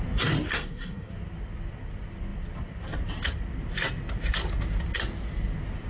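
A single shot from a suppressed Victrix .22 LR bolt-action rifle, a sharp crack about half a second in. About three seconds later the bolt is worked with four sharp metallic clicks, ejecting the spent case and chambering the next round.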